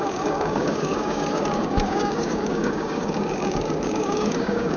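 Axial SCX10 II RC crawler's 550-size 21-turn electric motor and gear drivetrain whining steadily as it climbs a dirt trail. There is a single knock about two seconds in.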